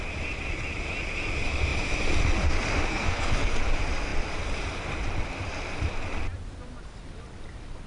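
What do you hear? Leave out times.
Whitewater rapids rushing around a kayak close to the microphone, a steady hiss of churning water with irregular low thumps of water and wind hitting the mic.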